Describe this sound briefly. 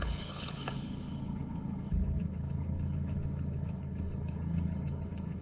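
Cabin sound of a 1992 Volvo 940 Turbo being driven: the turbocharged four-cylinder engine and road noise make a steady low hum.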